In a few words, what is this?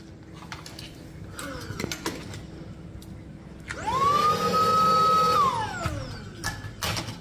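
vacuum cleaner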